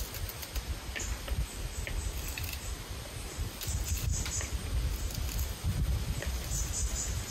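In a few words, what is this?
cricket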